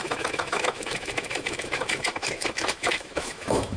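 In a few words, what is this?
hand tools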